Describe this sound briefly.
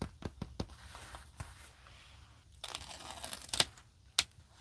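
Paper stickers being peeled from their backing and pressed onto a paper journal page: irregular crackling peels, paper rustles and small sharp taps as a thin pointed tool works the sticker edges. The sounds come in busy clusters.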